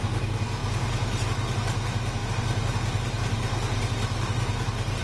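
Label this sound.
truck engine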